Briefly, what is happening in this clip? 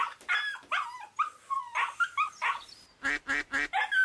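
Sheep bleating: a series of separate long, wavering bleats, with a few short thumps among the later ones.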